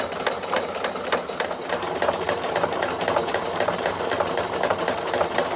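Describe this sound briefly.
Wilesco D24 toy steam engine running with the belt-driven model workshop machines it powers: a fast, even clicking rattle.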